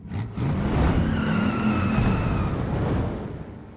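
A car engine revving, with a tire squeal about a second in that lasts roughly a second and a half. It starts with a sharp click and fades away near the end.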